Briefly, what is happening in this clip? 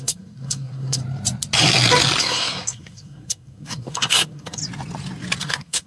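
Small wooden pieces clicking and tapping against each other and the work board as they are handled and fitted, with two brief stretches of rushing hiss, over a steady low hum.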